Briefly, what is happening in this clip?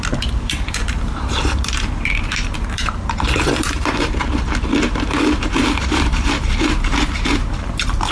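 Ice being bitten and chewed up close to the microphone.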